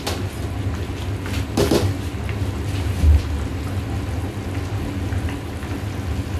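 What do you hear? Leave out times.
Pot of chicken soup simmering on a gas burner, with a steady low rumble.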